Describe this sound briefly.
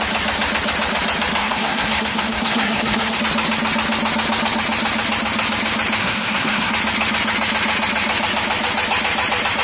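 24 PK stationary diesel engine running steadily under load with a rapid, even beat, belt-driving a Kawamoto 6-inch irrigation water pump.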